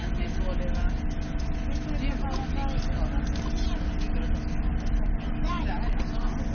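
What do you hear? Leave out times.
Interior noise of an SJ X2000 high-speed electric train running at speed, heard from inside the passenger car: a steady low rumble with a few steady humming tones held over it.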